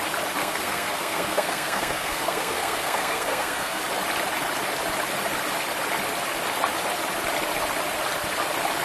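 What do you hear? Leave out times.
Small stream running steadily over and between rocks, a continuous shallow burbling.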